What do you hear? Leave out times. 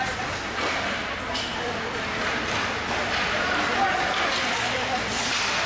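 Ice hockey rink sounds: skate blades scraping and hissing on the ice as players skate, with sticks and puck clattering and voices in the arena.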